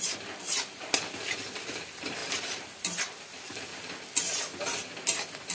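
Shredded fish with onions sizzling in oil in a kadai, while a metal spatula stirs and scrapes across the pan in irregular strokes over the steady hiss of the frying.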